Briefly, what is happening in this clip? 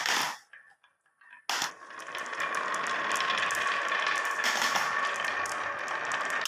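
A line of marbles rolling down a carved wavy wooden track.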